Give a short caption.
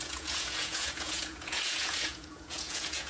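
Paper rustling and crinkling in several short bursts as a syrup-soaked sponge sheet is rolled up for a Swiss roll.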